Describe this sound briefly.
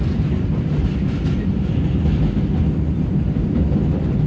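Moving New York City subway train heard from inside the car: a steady low rumble of wheels on the elevated track, with a few faint clicks from the rails.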